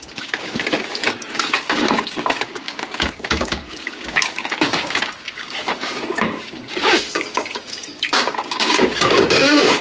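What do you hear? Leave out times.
Metal drain-snake cable clicking and scraping as it is fed and pulled through a kitchen sink drain pipe.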